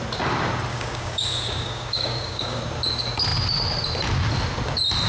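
Basketball dribbling on a hardwood gym floor, with many short, high sneaker squeaks as players cut and stop, echoing in a large gym.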